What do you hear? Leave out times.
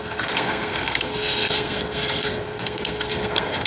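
Origami paper being folded and creased by hand: irregular crisp crackles and rustles as the sheet is handled and its folds are pressed flat, over a faint steady hum.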